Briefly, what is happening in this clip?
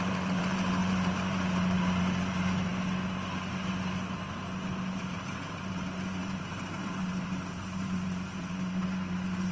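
Tracked rice combine harvester running steadily as it cuts and threshes rice: a low engine hum under a broad machine drone that grows louder as it passes close and fades as it moves away.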